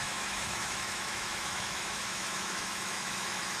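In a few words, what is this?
dump truck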